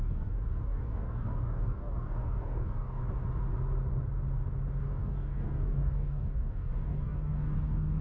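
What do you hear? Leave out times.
1992 Toyota MR2's mid-mounted four-cylinder engine heard from inside the cabin while the car is driven at speed on a race track, its note shifting up and down with throttle and gears over road and tyre noise.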